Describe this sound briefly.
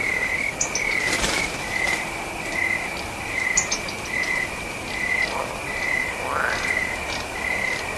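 A night pond chorus: crickets chirping in a steady, even pulse throughout.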